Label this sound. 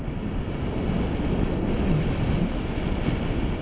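wind noise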